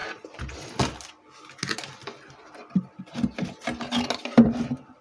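Wooden subwoofer cabinet being turned over and handled: irregular knocks, clicks and rattles of the box and its jack panel, the strongest knock near the end.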